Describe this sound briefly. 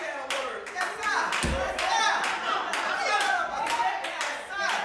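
Hand clapping throughout.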